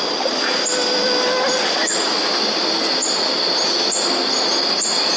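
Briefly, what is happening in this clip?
Forest ambience.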